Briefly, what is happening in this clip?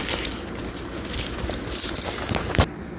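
Light metallic jingling and scattered clicks while someone walks.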